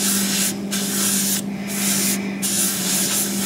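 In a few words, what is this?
cloth rubbing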